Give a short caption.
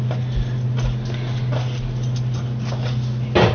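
Hands patting and working a small ball of dough on a floured wooden board.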